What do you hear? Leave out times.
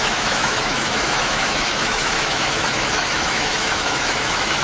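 Steady rainfall: an even, unbroken hiss of rain with no change in strength.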